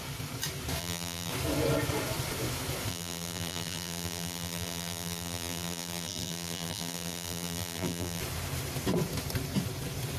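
A spoon clicking and knocking against a pot of simmering chicken a handful of times, about twice near the start and several more between six and a half and nine and a half seconds in, as spices are added and the chicken is stirred, over a steady low background hum.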